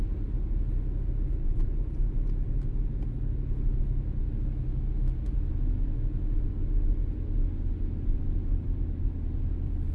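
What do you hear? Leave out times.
Car being driven: a steady low rumble of road and engine noise.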